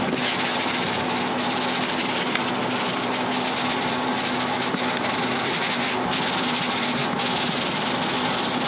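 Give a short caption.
A steady machine noise with a low hum, even in level throughout, like a small engine or blower running.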